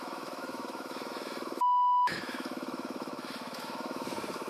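Suzuki DRZ400E single-cylinder four-stroke dirt bike engine running at fairly steady revs while riding. About two seconds in, a half-second steady high beep briefly replaces all other sound.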